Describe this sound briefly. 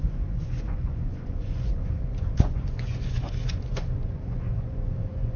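Scattered light clicks and knocks of things being handled.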